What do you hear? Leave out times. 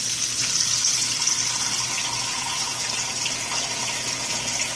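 Steady rush of water running from a kitchen tap.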